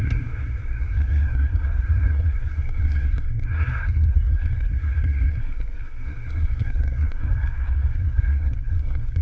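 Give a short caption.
BMW E36 320i's 2.0-litre straight-six heard from inside the cabin under hard driving, its revs rising and falling through gear changes and corners, over a heavy road and tyre rumble. The loudness dips briefly several times where the throttle is lifted.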